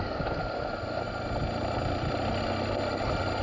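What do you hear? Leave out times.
Adventure motorcycle riding along a gravel road: the engine runs steadily under the tyres' crunch, with irregular knocks and rattles as the bike passes over the gravel.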